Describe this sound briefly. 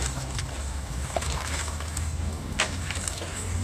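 Kayak paddle strokes with water dripping and trickling off the blades: a steady scatter of small splashes and drips.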